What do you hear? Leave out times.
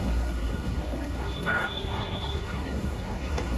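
Street traffic ambience: a steady low rumble of passing vehicles with brief horn toots and background voices.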